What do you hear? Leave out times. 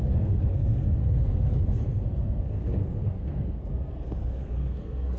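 Inside a route bus on the move: steady low engine and road rumble.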